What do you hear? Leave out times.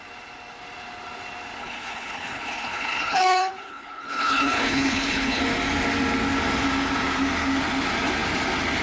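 2TE25KM twin-section diesel locomotive hauling a freight train, growing louder as it approaches.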